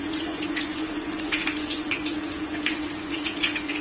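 Chicken pieces deep-frying in hot oil in a small steel saucepan: a steady crackle of many scattered pops and sizzles, over a steady low hum.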